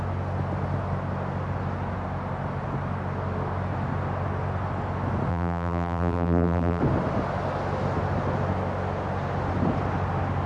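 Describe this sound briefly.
A narrowboat's diesel engine running steadily as the boat cruises, a constant low hum, over a steady rush of traffic noise.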